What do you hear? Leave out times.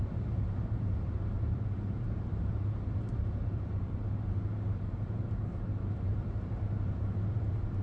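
Car travelling along a highway: a steady low rumble of engine and road noise, with no change in pace.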